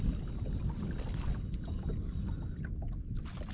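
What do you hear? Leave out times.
Steady low rumble of wind and water around a small personal watercraft.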